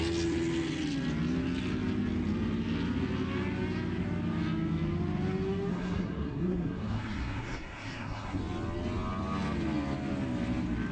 Donington Park Circuit, Derby, United Kingdom - British Motorcycle Grand Prix 2003 ... moto grandprix ...
British Motorcycle Grand Prix 2003 ... Practice part two ... 990s and two strokes ... one point stereo mic to minidisk ...
11 July, 10:20